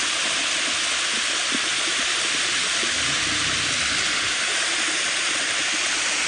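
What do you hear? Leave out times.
Steady, even hiss of background noise.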